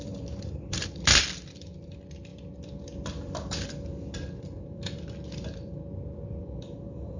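Sharp plastic clicks and knocks from a toy hydraulic cyborg hand's fingers and joints as it closes around a stainless tumbler, the loudest about a second in, with fainter scattered clicks after.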